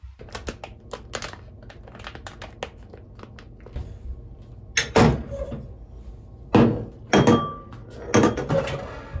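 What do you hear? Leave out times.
Household objects being handled and set down: scattered knocks and clacks.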